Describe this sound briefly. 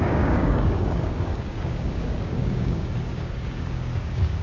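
Thunderstorm: steady rain with rolling thunder.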